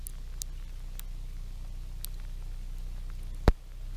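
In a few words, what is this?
camera handling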